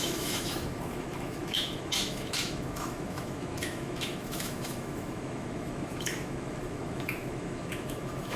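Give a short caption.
Close-up biting and chewing of BHC Bburinkle fried chicken.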